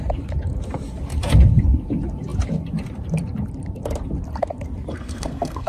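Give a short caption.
Handling noise in a small fishing boat: a low rumble with a few knocks against the boat.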